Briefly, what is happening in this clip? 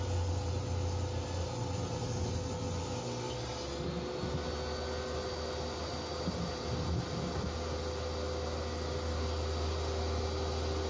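Table saw running steadily and ripping a thick hardwood board, with a steady motor hum under the cutting noise.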